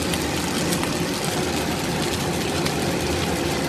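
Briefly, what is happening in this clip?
Fried rice stir-frying in a wok over a steady mechanical hum, with light sizzling and short scrapes and clicks of the spatula.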